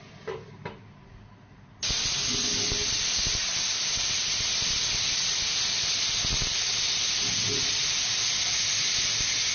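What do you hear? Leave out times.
Stovetop pressure cooker venting steam through its whistle weight.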